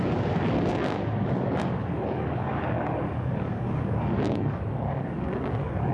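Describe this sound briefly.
Jet noise from the Lockheed Martin F-35A Lightning II's single Pratt & Whitney F135 afterburning turbofan during a flying display. It stays loud and shifts in tone as the jet manoeuvres.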